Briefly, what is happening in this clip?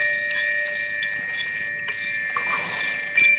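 Bell-like chime tones ringing on and fading slowly.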